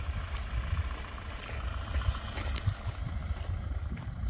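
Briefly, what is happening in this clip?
Force Gurkha 4x4's diesel engine at low revs as it crawls over dirt mounds, heard as a low rumble. A steady high chirring of insects runs over it.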